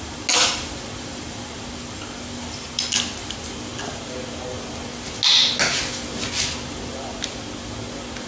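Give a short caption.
A few sharp knocks and clinks of a ketchup squeeze bottle and a small glass dish as ketchup is squeezed into the dish.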